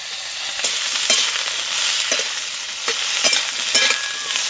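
Cauliflower florets sizzling in hot mustard oil in a wok, stirred with a metal spatula that scrapes and clinks against the pan several times over the steady sizzle.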